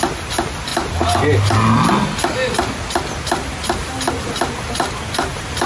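Homemade fogging machine being readied: a steady run of sharp clicks, about three a second.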